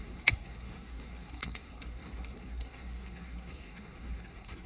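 A fork clicking against a takeaway bowl while she eats, sharpest about half a second in and fainter twice later, over a low steady rumble inside a car.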